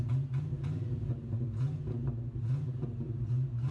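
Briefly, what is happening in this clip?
1996 Ford Bronco's 5.8-litre (351 Windsor) V8 running steadily through a 3-inch cat-back exhaust with a single high-flow catalytic converter and a Flowmaster 44 Series muffler, heard at the 4-inch tailpipe tip.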